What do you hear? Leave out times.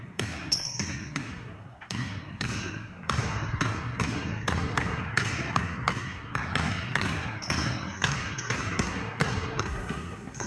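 Basketball dribbling on a wooden gym floor: a fast, uneven run of bounces that echo in the hall, with short high sneaker squeaks now and then.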